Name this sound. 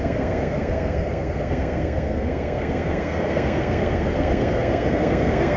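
ocean waves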